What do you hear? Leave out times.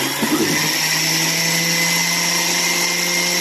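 Sujata mixer grinder's motor starting up and running steadily, grinding dry rice, coarse wheat flour and semolina in its steel jar into a coarse powder.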